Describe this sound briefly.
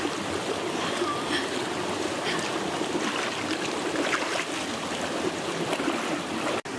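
Steady rush of a shallow, rocky stream, with water splashing and sloshing now and then as a person wades and swims through it.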